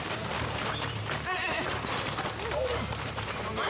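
Men's voices shouting and calling out during a casual football game, over a low rumble of wind on the microphone. A loud shout comes about one and a half seconds in, and louder calling starts near the end.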